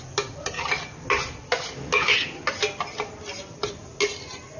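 A spoon clinking and scraping against a bowl in sharp, irregular taps, two or three a second, as spice pastes are worked into a gram-flour batter.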